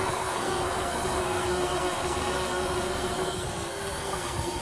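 DJI Spark quadcopter flying overhead, its propellers giving a steady, even hum, with wind rumbling on the microphone.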